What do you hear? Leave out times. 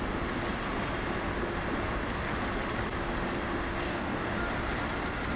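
Train running at a station platform.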